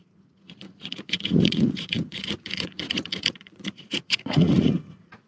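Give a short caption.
Hand scraper pushed in short, repeated strokes along the edge of an acrylic (plexiglass) camper window, scraping off old sealant gunk that is stuck fast to the plastic.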